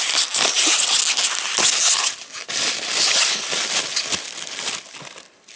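Plastic bubble wrap crinkling and crackling as gloved hands unwrap a small item, a dense run of crackles that dies down about five seconds in.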